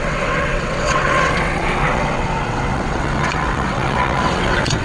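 2011 Chevy Cruze's turbocharged Ecotec four-cylinder idling, heard from inside the cabin as a steady low hum, with two short sharp clicks near the end.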